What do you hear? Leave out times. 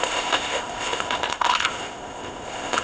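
Scattered light clicks and knocks of cooking gear being handled: a metal mess-kit pan and utensils.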